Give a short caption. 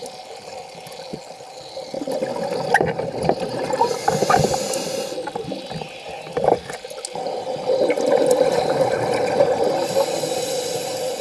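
Scuba regulator breathing heard underwater: four long stretches of bubbling exhalation with quieter pauses between, each breath carrying a short hiss.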